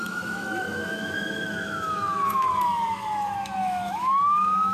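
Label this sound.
siren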